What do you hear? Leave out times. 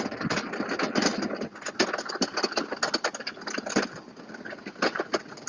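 Close handling noise on a phone microphone: clothing and a fabric bandana rustling and scraping against it in a dense, irregular crackle.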